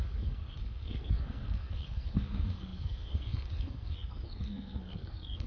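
Small birds chirping repeatedly in short, quick calls over a low rumble of wind on the microphone.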